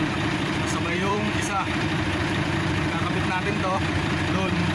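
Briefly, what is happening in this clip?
Heavy diesel truck engine idling steadily, a constant low hum, with voices over it at times.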